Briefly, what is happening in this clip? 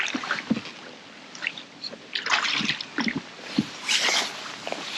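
A hooked fish splashing at the water's surface as it is drawn over a landing net.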